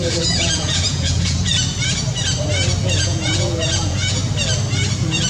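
A bird chirping rapidly, short high falling notes at about four a second, over a steady low hum.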